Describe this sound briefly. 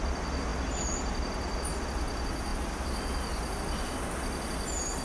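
An insect trilling steadily in a fast, high, pulsed note with brief breaks.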